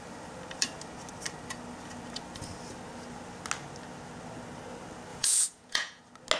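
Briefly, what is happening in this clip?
Light taps and clicks of fingers handling an aluminium Coca-Cola Zero Sugar Byte can.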